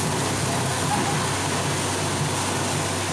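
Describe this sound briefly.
Borewell drilling rig running, with a steady engine drone under a continuous rush of compressed air blowing water and cuttings up out of the bore.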